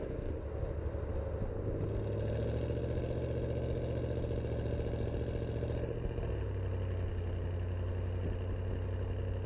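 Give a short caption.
2013 Camaro ZL1's supercharged 6.2-litre V8 exhaust at the tailpipes while driving.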